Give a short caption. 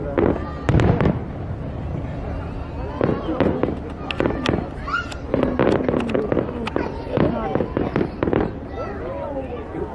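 Aerial fireworks bursting in a display.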